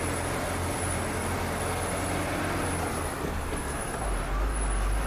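A loaded goods truck's diesel engine running steadily under load on an uphill mountain road, heard from inside the cab with road noise. A deeper low rumble grows stronger about three and a half seconds in.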